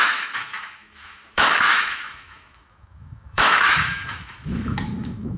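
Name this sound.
rifle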